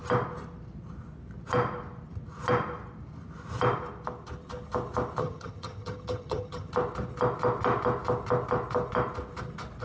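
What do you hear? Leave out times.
Kitchen knife julienning carrot and daikon on a wooden cutting board: sharp knocks of the blade striking the board.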